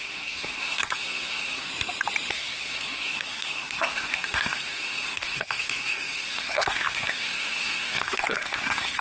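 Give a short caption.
Stream water heard through an underwater camera.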